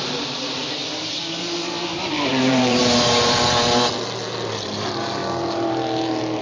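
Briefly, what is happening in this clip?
Modified race cars' engines revving hard as they pass one after another, climbing in pitch and dropping back again and again, with a faint tyre squeal.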